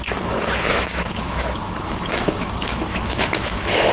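Close-miked eating sounds of hot dogs in soft buns being bitten and chewed: scattered small wet clicks and smacks of the mouth, one a little louder about a second in.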